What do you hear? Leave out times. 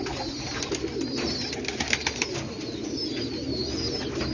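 A flock of domestic fancy pigeons cooing together, many overlapping low warbling coos without a break, with scattered short clicks among them.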